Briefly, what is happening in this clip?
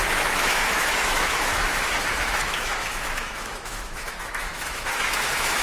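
Theatre audience applauding.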